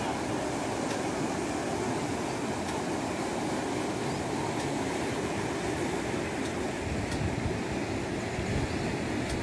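Swollen river in flood, muddy water rushing past the banks in a steady, unbroken noise.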